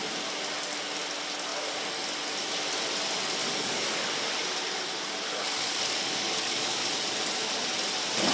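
Steady hiss of factory-hall noise with a faint low hum from car-production-line machinery, and a brief louder noise near the end.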